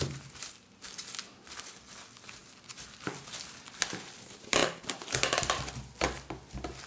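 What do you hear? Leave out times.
Coarse salt pouring from a bag over duck breasts in a dish to cure them.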